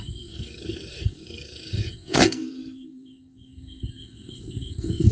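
A single air rifle shot about two and a half seconds in: a sharp crack with a short ringing tail. Faint repeated bird chirps and low rustling come before and after it.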